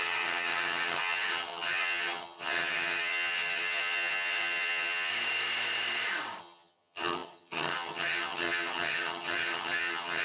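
Countertop blender motor running at speed, pureeing a jar packed with boiled tomatoes, tomatillos and peppers into salsa. It runs steadily for about seven seconds with a brief break about two and a half seconds in, stops, then is pulsed on and off several times near the end.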